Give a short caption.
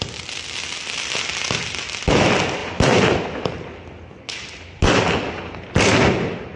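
Aerial fireworks bursting close by.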